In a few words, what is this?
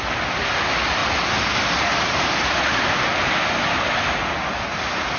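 ocean surf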